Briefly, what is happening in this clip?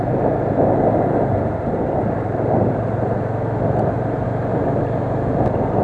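Motorcycle under way at road speed: a steady rush of wind and road noise with the engine's low hum underneath, growing gradually louder.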